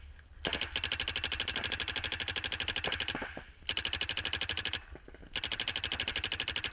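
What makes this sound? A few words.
paintball marker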